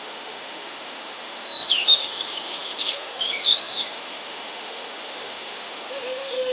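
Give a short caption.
Night ambience: an owl hooting in two long runs of short, quick hoots, with bursts of high bird chirps between them over a steady hiss.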